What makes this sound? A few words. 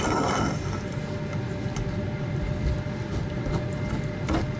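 strainer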